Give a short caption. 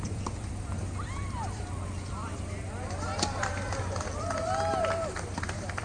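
Tennis ball struck by rackets and bouncing on a hard court during a doubles rally.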